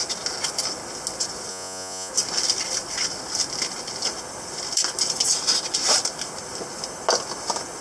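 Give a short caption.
Nylon knife sheath being handled, with fabric rustling and small scratches.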